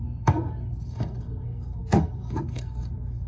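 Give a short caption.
Scissors snipping paper into strips: a few sharp snips.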